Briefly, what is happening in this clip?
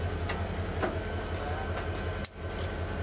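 Norfolk & Western 611, a J Class 4-8-4 steam locomotive, standing under steam.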